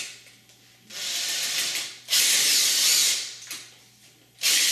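Cordless drill-driver driving a screw into a uPVC window sash, running in three bursts, the second the loudest.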